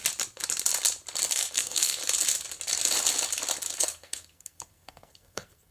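Plastic packaging crinkling and rustling as a Re-Ment miniature box is opened, for about four and a half seconds, then a few light clicks and taps.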